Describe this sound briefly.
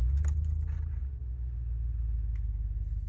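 Keys jingling and a few clicks.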